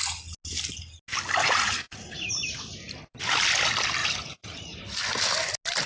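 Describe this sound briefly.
Shallow muddy water splashing and sloshing as catfish thrash and are handled by hand and a person wades, in short separate bursts broken by abrupt silences.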